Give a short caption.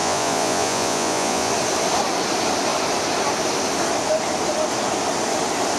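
Whitewater of a cold, spring-fed mountain stream rushing over rocks: a steady, even rush of water.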